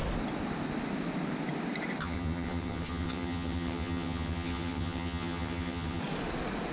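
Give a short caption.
Steady rushing of a river.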